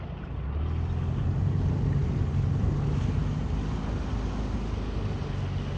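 Small outboard motor running steadily, with water rushing past the hull and wind on the microphone.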